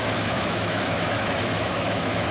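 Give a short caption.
Supercharged nitromethane-burning NHRA Funny Car V8 engines idling steadily.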